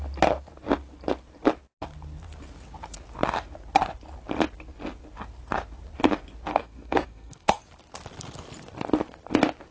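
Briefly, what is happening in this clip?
Close-miked biting and chewing of a bar of eating chalk topped with a brown paste.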